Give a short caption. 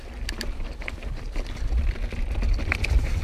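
Wind buffeting a GoPro's microphone on a mountain bike descending a rocky trail, the low rumble growing louder as the bike picks up speed, with the tyres and bike clattering over loose stones in many quick clicks and rattles.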